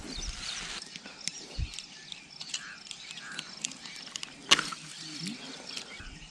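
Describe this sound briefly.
Sharp metallic clicks from a fish lip gripper and pliers as a hook is worked out of a small snakehead's mouth.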